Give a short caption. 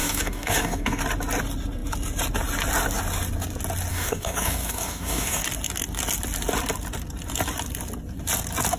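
Sneakers stamping on a cardboard figure box and its clear plastic wrapping, crushing and crumpling it: irregular crinkling and crackling.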